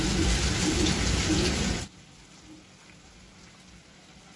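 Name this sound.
pouring water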